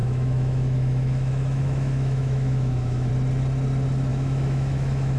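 Pickup truck driving at a steady cruising speed, heard inside the cab: a loud, constant low engine drone over road and wind noise, with no change in revs.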